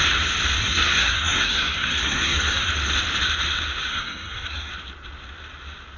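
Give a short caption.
Motorcycle riding at speed, wind rushing over the camera with the engine running underneath as a steady noise.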